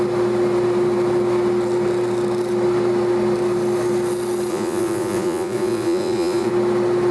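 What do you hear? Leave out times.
Balsa wood being sanded on the sanding disc of a belt and disc sander: a high hiss comes and goes over about six passes, over the steady hum of the running sander and dust exhaust.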